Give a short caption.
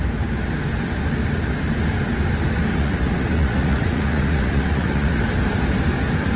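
Steady jet aircraft noise with a thin high whine, gradually getting louder.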